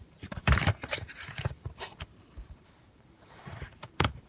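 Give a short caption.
Plastic DVD cases and a cardboard slipcover being handled: scattered sharp clicks and knocks with a stretch of rustling.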